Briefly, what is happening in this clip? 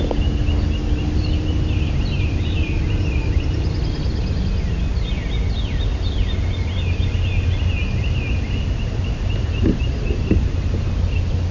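Small birds chirping and singing along the shore, a steady run of quick high notes over a low, even background rumble.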